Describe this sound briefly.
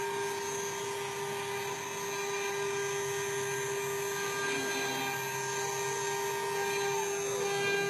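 Multi-spindle CNC wood-carving router running, its spindle motors giving a steady whine made of several held tones.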